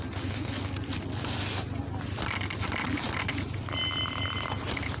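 Steady low hum of a motor, with a few sharp knocks around the middle and a short, steady high-pitched tone about four seconds in.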